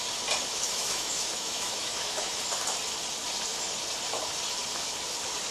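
Pen writing on notebook paper: a steady scratchy hiss with faint small taps from the pen strokes.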